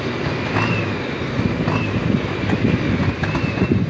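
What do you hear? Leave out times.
Lead GE diesel-electric locomotives of a CSX freight train approaching, their engines running with a steady low rumble and a faint, wavering high whine, with wind buffeting the microphone.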